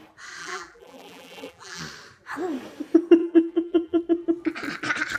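Toddler blowing through a soap-bubble wand in a few short, breathy puffs, then a quick run of giggles lasting about a second and a half, ending in another breathy puff.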